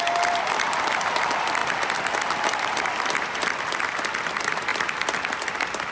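Large stadium crowd applauding, dense and sustained, swelling in just before and holding through.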